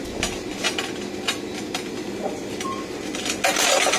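Steady supermarket hum with a few light clicks and knocks, then a short burst of rattling clatter about three and a half seconds in.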